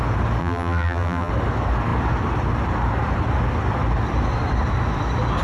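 Steady low outdoor rumble, with faint high, thin bird notes in the second half.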